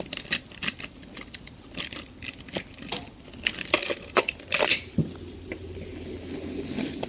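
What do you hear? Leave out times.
A toy car being pushed by hand along a hard ledge: short bursts of scratchy rolling and scraping from its wheels, with small taps and handling clicks.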